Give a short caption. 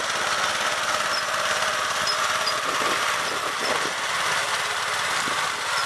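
Snapper LT11 lawn tractor's small engine running steadily while the tractor pushes snow with its front plow blade, with a constant clatter of clicks and knocks.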